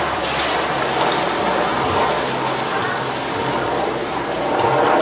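Steady rush of splashing water in a polar bear's pool, with faint crowd chatter behind it.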